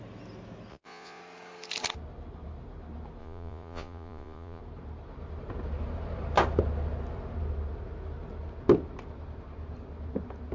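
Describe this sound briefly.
Hard plastic bowls cracking and snapping one after another under a slowly rolling car tyre.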